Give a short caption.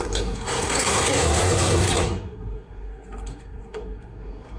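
Knitting-machine carriage pushed across the needle bed, knitting a row.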